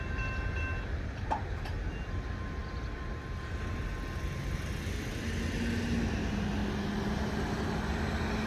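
Railroad crossing bell ringing, then stopping about a second in as the crossing clears after a freight train. A single sharp clunk follows as the gate arms begin to rise. In the second half a pickup truck's engine comes up steadily as it drives over the crossing, over a low rumble.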